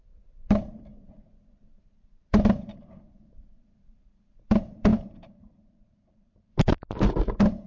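Shotgun blasts recorded from a barrel-mounted camera: single shots spaced a couple of seconds apart, two in quick succession about halfway, then a rapid volley of several near the end.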